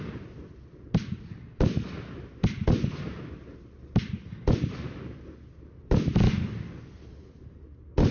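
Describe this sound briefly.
A 40-shot firework compound cake firing dahlia shells in quick succession.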